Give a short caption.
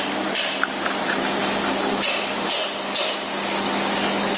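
Continuous band sealer with a date coder running: a steady motor hum and whir.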